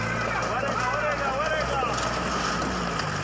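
Toyota pickup truck's engine running at a steady low pitch as the truck works up a steep, rocky track, with men's voices shouting behind it.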